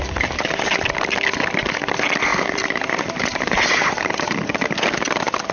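Skate blades hissing and scraping as they glide over clear black lake ice, with small clicks of ski-pole tips striking the ice.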